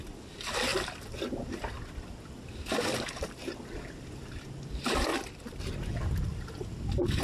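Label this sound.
water pouring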